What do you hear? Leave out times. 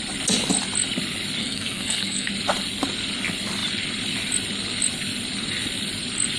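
Disposable diaper being handled.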